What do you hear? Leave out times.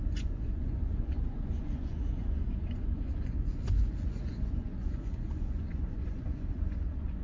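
Steady low rumble of a car cabin with the vehicle idling, under faint chewing and rustling sounds of a man eating a barbecue rib.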